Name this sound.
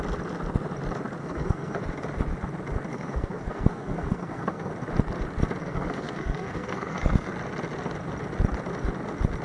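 cart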